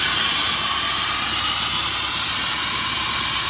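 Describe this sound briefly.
Cement tanker's pneumatic unloading system running: a steady rushing hiss of compressed air carrying cement through the rubber discharge hose, driven by an oil-free compressor.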